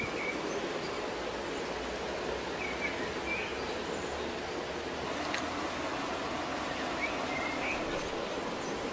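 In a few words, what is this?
ambience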